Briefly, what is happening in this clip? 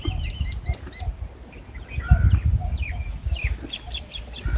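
Birds chirping in short, quick calls that slide up and down, over an irregular low rumble and thumping.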